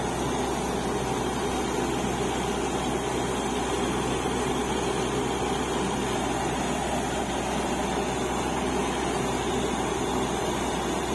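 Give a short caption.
Truck-mounted borewell drilling rig with its air compressor running steadily: a loud, even diesel drone with no change in pitch or level.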